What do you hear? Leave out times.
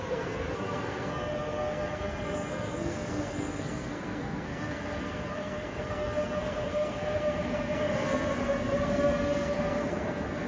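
Metro de Madrid 9000-series electric train pulling out of an underground station over a steady rumble.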